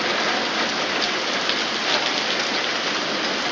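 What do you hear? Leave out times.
Torrential rain pouring steadily onto the street and garden, a dense even hiss.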